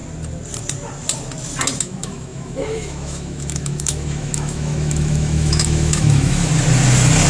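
Small metallic clicks and taps of a valve adjusting tool and feeler gauge at the rocker arm of a Yamaha Mio engine as the tappet screw is turned to set valve clearance. From about five seconds in, a passing motor vehicle's running sound grows steadily louder and dominates near the end.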